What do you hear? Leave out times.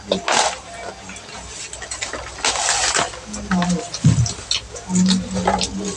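Children eating crunchy snacks at a table: scattered small crunches and clicks, and a few short rustles of plastic snack packets.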